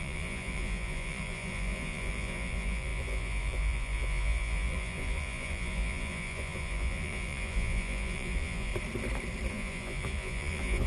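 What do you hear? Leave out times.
Drift trike rolling fast down an asphalt road: steady wind rumble on the microphone mixed with the rolling noise of the wheels, with a few brief louder surges along the way.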